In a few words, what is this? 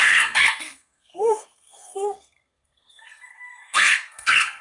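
dog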